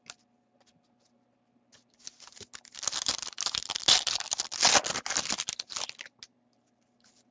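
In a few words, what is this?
card pack wrapper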